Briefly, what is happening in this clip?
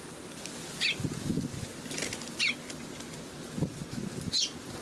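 Eurasian tree sparrows giving short chirps, with fluttering wingbeats as they fly in and land, over the steady hiss of rain.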